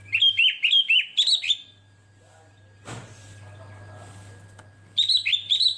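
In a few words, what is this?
bulbul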